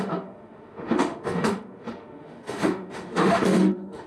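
Metal bread pan of a Silvercrest bread maker being worked loose and lifted out of the machine: a handful of short knocks and scrapes of hard parts, the loudest about three and a half seconds in.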